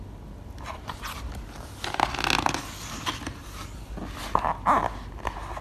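Paper pages of a small paperback book being turned by hand: rustling and crackling strokes, loudest about one and a half seconds in.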